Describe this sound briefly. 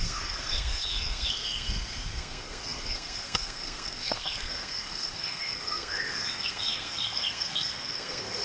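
A cricket chirping steadily in the background as a fast, even pulsing trill, with a few short high chirps now and then.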